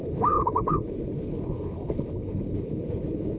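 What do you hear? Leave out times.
Zebra dove cooing.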